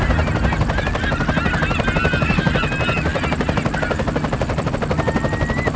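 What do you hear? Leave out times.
A loud, steady noise that pulses rapidly, with short high chirps scattered over it.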